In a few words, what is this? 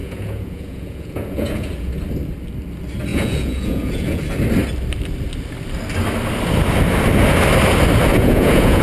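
paramotor engine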